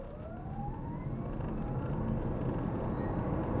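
MG ZS EV's electric drive motor whining higher and higher in pitch under full-throttle acceleration from a standstill, with tyre and road noise growing steadily louder, heard from inside the cabin.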